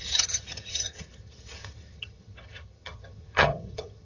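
Light, irregular metallic clicks and clinks of hand tools as a wrench and sockets are handled and tried on a bolt, with a louder short sound near the end.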